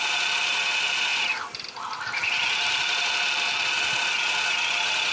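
Computer-guided longarm quilting machine stitching a pattern through a quilt: a steady running whine. It drops away briefly about one and a half seconds in, then picks up again.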